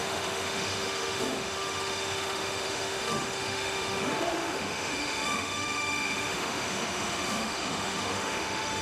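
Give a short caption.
HG-1325AH3 CNC router running, its drilling head boring holes in a board: a steady machine whine with several held tones over the cutting noise.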